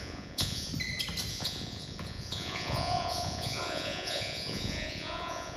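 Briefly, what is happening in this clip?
Basketball game sounds in a large gymnasium: the ball bouncing on the hardwood floor, amid the voices of players and spectators calling out.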